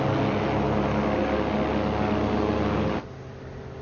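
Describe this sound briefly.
Propeller aircraft's piston engine running loud and steady at close range.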